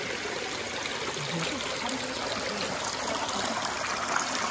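Jungle stream flowing, a steady rush and trickle of water.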